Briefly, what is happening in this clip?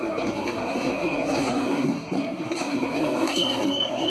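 Inside the cabin of an Alstom Aptis electric bus, its rear-wheel hub traction motors whine as the bus pulls away.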